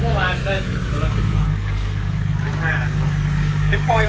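An engine running steadily at idle, a low, even hum, with faint voices over it.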